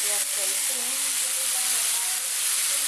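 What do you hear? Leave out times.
Mushrooms, diced tomato and onion sizzling in oil in a skillet: a steady frying hiss. A few sharp clicks of a utensil against the pan are heard through it.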